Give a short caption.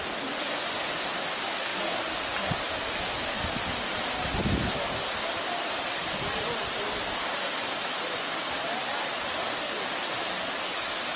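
Waterfall pouring into a rock pool: a steady, even rush of falling water.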